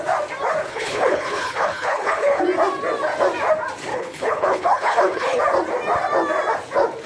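Dogs, a German Shepherd among them, whining, yelping and barking excitedly in a continuous overlapping chorus.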